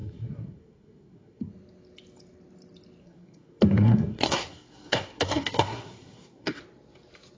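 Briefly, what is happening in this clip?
Kitchen handling sounds: plastic containers and lids knocked and set down on a countertop in several separate bursts, with water poured into a plastic pint container.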